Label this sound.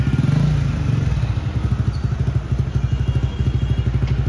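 motorbike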